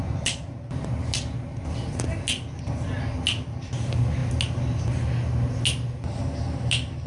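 Sharp clicks of thin empty plastic water bottles being handled and pressed, roughly one a second, over a low steady hum.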